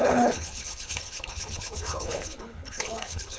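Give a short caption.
Raw eggs being beaten with a steel spoon in a small stainless steel bowl: rapid, even strokes of the spoon scraping and clicking against the bowl.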